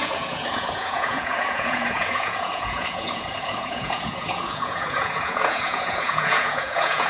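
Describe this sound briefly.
Catfish pieces frying in hot oil in a pan.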